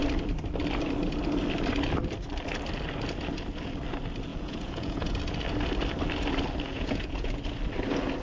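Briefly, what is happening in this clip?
Mountain bike riding down a dirt trail: tyres rolling over dirt and rocks, the bike clattering over bumps, and wind rushing over the microphone, with a steady buzz underneath.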